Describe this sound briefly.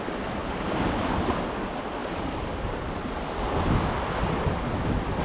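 Sea waves washing against the rocks, with wind on the microphone.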